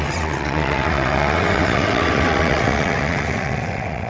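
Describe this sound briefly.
Redcat Gen8 RC crawler's tyres crunching and churning through loose gravel as it climbs a steep pile, with its drivetrain running.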